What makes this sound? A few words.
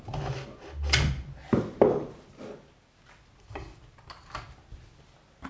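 bike handling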